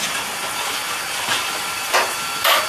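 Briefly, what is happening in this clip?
Wooden pieces knocking together, with a few separate sharp knocks.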